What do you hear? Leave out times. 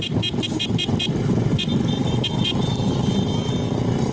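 Motorcycle running on the road, a steady engine and road noise.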